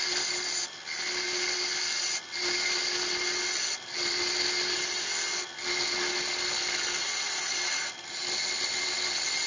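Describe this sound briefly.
A turning tool cuts the face of a large jacaranda bowl blank spinning on a wood lathe, making a steady hissing scrape as shavings come off.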